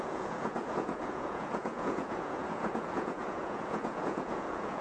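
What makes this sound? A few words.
train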